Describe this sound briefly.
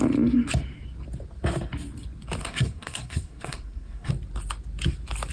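Plastic-sleeved photocards being thumbed through and slid into stacks: a run of light clicks, taps and plastic crinkles.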